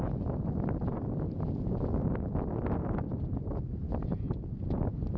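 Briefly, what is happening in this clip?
Heavy wind buffeting an action camera's microphone: a loud, uneven rumble that rises and falls with the gusts.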